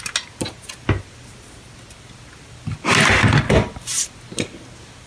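Light knocks and paper rustle from crafting by hand: a plastic scrapbooking punch being set down and punched cardstock being handled on a cutting mat. A few faint clicks come first, then a cluster of louder knocks about three seconds in.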